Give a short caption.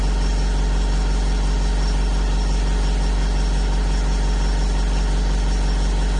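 Steady, deep machine hum with several fainter steady tones above it, unchanging in pitch and level.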